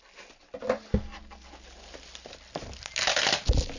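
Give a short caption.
Bubble wrap and cardboard packaging being handled and pulled apart: irregular crinkling and rustling with scattered taps and knocks.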